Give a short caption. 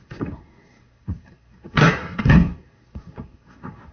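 Plastic storage tote lid being unclipped and lifted off, with a series of snapping clicks and knocks.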